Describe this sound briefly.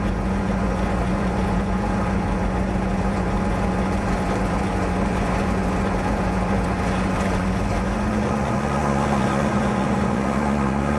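Streak Shadow microlight's engine and propeller running steadily in flight, heard from inside the cockpit.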